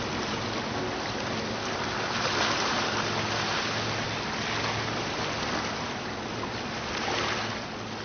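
Ocean surf and rushing water with a faint low steady hum, swelling a few times and fading out near the end.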